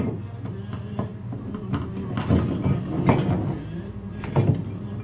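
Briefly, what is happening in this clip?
Metal gear wheels and parts of an old wall clock movement clinking and knocking as they are handled and fitted together by hand. There are a series of separate clicks.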